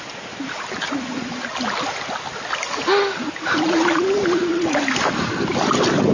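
Shallow water lapping and sloshing around a pug's dangling paws, getting louder near the end. A drawn-out wavering whine rises and falls partway through.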